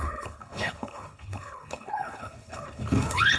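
Newborn puppy squeaking: a string of short, high-pitched squeaks, ending in a couple of sharper rising cries.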